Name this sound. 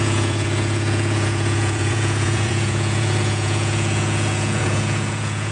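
diesel engine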